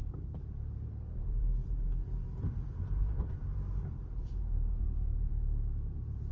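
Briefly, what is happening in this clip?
Low, steady rumble of a Toyota Crown Athlete Hybrid (210 series) driving on wet roads, heard inside the cabin, with faint occasional ticks.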